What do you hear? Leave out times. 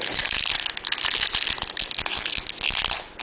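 Foil trading card pack wrapper being torn open and crinkled by hand, crackling in bursts with a few short pauses.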